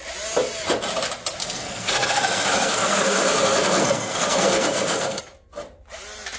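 Cordless Makita drill turning a bimetal hole saw into a zinc rain gutter, the saw teeth scraping and chattering against the thin metal. It cuts steadily for about five seconds, then stops and gives a few short bursts near the end.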